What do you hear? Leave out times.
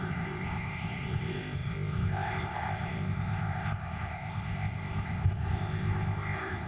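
Yamaha sportbike engine running hard on track, heard from on board over wind rush.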